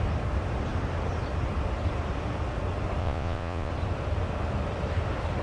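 Steady low rumble of a train in motion, an even noise without distinct clicks or changes.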